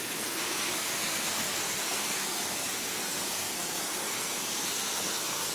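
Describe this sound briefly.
Small waterfall cascading over rocks.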